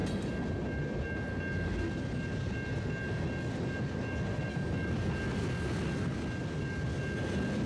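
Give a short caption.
Freight cars of a long train rolling past close by, steel wheels clattering and rumbling on the rails, with a steady high tone running through.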